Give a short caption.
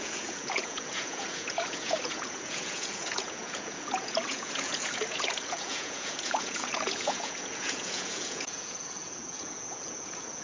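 Hands scooping and pushing wet gravel and pebbles in shallow stream water: repeated splashing with the crunch and rattle of small stones.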